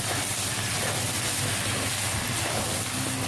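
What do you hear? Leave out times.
Diced chicken gizzard and liver with vegetables sizzling in a nonstick wok, with a spoon of butter melting in. A wooden spatula stirs and scrapes through them in many short scrapes and taps, over a steady low hum.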